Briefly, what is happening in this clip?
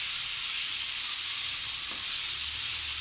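Marinated chicken pieces sizzling steadily in hot oil in a nonstick frying pan as they are stirred, with a couple of faint knocks of the utensil against the pan.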